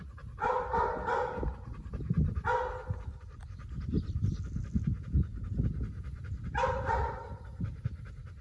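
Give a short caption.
German shepherd panting with its mouth open while its ears are being taped.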